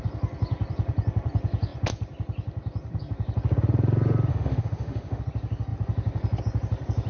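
Motorcycle engine running with an even, fast pulsing beat, briefly louder about three and a half seconds in. A single sharp click about one and a half seconds in.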